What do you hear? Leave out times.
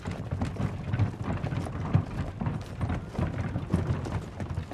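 Horse-drawn carriages on a dirt road.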